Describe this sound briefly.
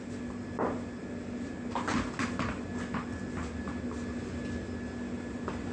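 Cricket bat knocking a ball and the ball bouncing on a hard floor: a few sharp single knocks and two short clusters of quicker taps, over a faint steady hum.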